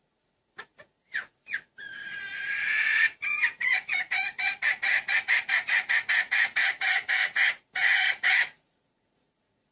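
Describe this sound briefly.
Female junglefowl (ayam hutan) clucking and cackling.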